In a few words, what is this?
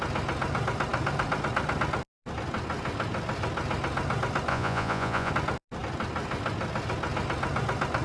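engine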